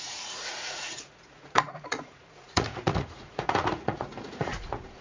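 Aerosol silicone spray hissing onto a plastic KG drain-pipe socket as lubricant, cutting off suddenly about a second in. Then come scattered knocks and scrapes of plastic pipe fittings being handled and pushed together.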